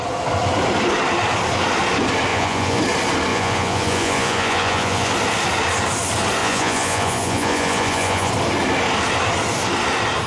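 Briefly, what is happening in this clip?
Seibu 001 series Laview electric train passing close at speed.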